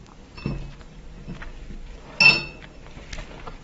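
Two light clinks with a brief ring, about half a second and two and a half seconds in: a paintbrush knocking against a hard container.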